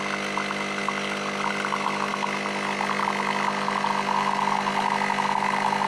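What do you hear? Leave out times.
Fully automatic coffee machine running with a steady mechanical hum.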